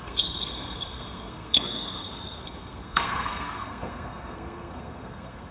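Badminton rally: three sharp racket-on-shuttlecock hits about a second and a half apart, the first two with a brief high ringing ping, over a steady low hum in the hall.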